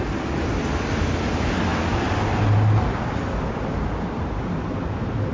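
Road traffic noise: a car passes, swelling and fading about one and a half to two and a half seconds in over a steady hum of traffic.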